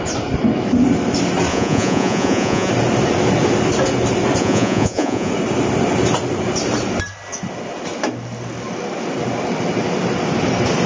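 Automatic paper straw packaging machine running at speed: a steady mechanical clatter with sharp clicks scattered through it. The noise drops briefly about seven and a half seconds in.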